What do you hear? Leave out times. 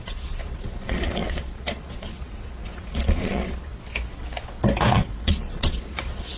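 Soft rustling and light clicks of cardstock being handled and pressed down by hand against a tabletop.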